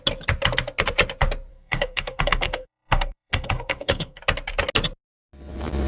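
Computer keyboard typing: rapid key clicks in four bursts with brief pauses between. Near the end a hiss of static swells up.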